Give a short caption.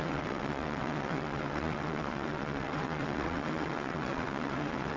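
V/Line N Class diesel-electric locomotive idling, a steady low engine drone with a held hum.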